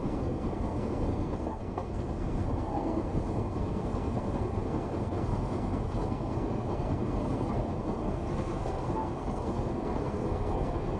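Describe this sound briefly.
Steady rumble and rattle of a train running along the track, heard from the front of a locomotive coupled close behind steam locomotive Ab 608's tender.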